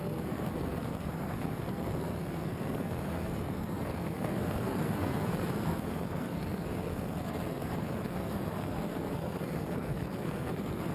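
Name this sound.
outboard motor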